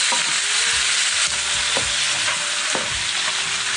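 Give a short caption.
Blanched sea cucumber and vegetables sizzling loudly in hot oil in a wok, the wet food throwing up steam.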